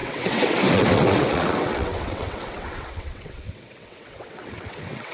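Small waves breaking and washing up over a beach of rounded cobblestones. The wash swells about a second in and fades away, then the next wave builds near the end.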